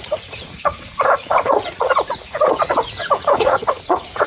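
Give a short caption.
A flock of chickens clucking in short, irregular calls while foraging, over a steady high-pitched pulsing trill.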